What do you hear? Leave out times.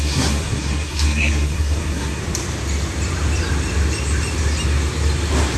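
Road traffic, cars and motorcycles going by, over a steady low rumble.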